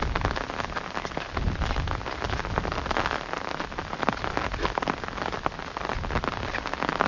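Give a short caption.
Steady monsoon rain falling on a wet brick path, grass and flooded fields: a dense, even patter of drops.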